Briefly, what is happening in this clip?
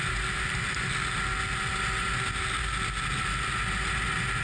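Snowmobile engine running at speed, its pitch drifting slowly up and down as the throttle and speed change, with wind rushing over the microphone.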